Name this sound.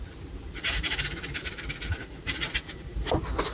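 paintbrush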